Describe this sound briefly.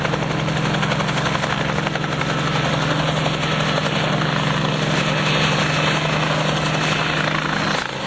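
Turbine helicopters running close by, with a steady engine and rotor drone.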